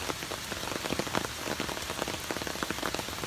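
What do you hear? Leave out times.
Steady rain falling on dense garden foliage and a gravel path, an even hiss with countless single drops ticking through it.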